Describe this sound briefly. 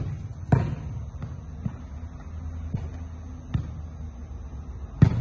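A football being kicked, juggled and bouncing on a concrete court: about eight sharp thuds at uneven intervals.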